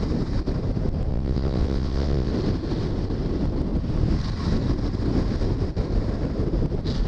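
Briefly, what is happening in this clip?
Wind rushing and buffeting over the microphone of a skier moving downhill.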